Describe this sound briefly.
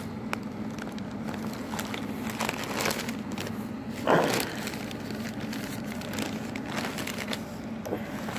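Packing paper and plastic bags rustling and crinkling as hands rummage through a cardboard box, over a steady low hum. There are a few louder crackles.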